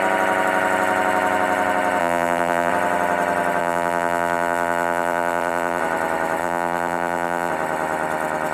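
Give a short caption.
Electric motor-driven mechanical siren winding down: the rotor slows, so the wail slides steadily and slowly lower in pitch and fades.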